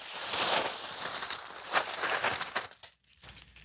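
A large plastic bag rustling as a heap of wrapped candy pours out of it onto a desktop, the wrappers crinkling; the noise dies down about three seconds in.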